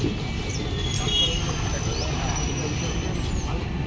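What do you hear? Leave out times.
Outdoor ambience by a pond: a steady low rumble with faint voices, a few short clicks, and scattered short high chirps.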